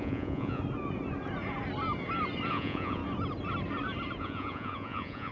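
A large flock of gulls feeding at a bait ball on the sea, calling over one another in a frenzy: a dense tangle of short, arched, rising-and-falling calls, with a low steady rumble beneath.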